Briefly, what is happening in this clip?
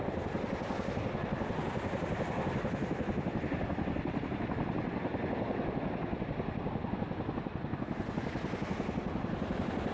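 Boeing CH-47 Chinook tandem-rotor helicopter hovering low, its rotor blades beating in a rapid, steady pulse at a constant loudness.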